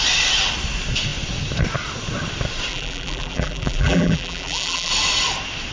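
Television assembly-line noise: a short hiss, then a few sharp knocks and a low clunk, then a second hiss lasting under a second.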